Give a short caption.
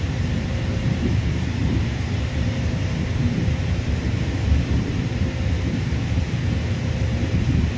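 Jet airliner engines rumbling steadily, with a hiss above the low rumble.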